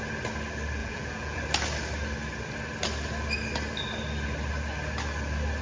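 Badminton rackets hitting a shuttlecock during a doubles rally: sharp smacks one to two seconds apart, with short squeaks of court shoes on the floor near the end. A steady low hum runs underneath.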